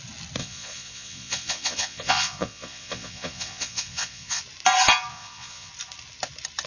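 Boiled noodles and vegetables sizzling in oil on a large iron tawa while being stir-fried, a utensil scraping and knocking against the pan many times. Two louder ringing scrapes come about two and a half and five seconds in.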